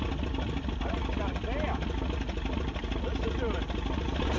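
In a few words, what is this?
car engine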